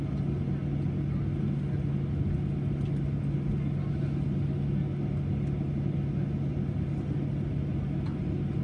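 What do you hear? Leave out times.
Cabin noise of a Boeing 737-800 taxiing after landing: a steady low rumble and hum from its CFM56-7B engines, heard inside the cabin by the engine.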